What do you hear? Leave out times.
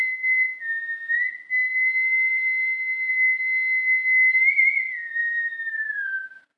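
A man whistling a slow tune, with held notes joined by small slides, in four long phrases separated by short pauses.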